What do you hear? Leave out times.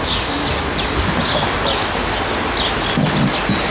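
Birds chirping in short scattered calls over the steady hush of a large outdoor crowd.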